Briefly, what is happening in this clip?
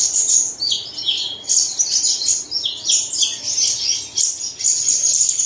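Male sunbird singing: a long, near-continuous run of high, rapid twittering notes.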